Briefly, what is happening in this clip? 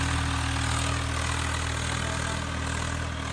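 Diesel tractor engine sound: a steady low drone, idling-like and unchanging in pitch.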